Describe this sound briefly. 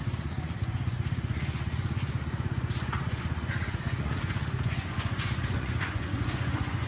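A small engine running steadily nearby, a low rumble with a fast, even pulse, with a few faint crinkles of a plastic bag over it.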